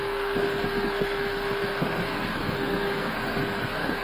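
Steady flight-deck noise of an Airbus A320 on final approach with gear down and flaps full: an even rush of air with a constant hum over it and an uneven low rumble beneath.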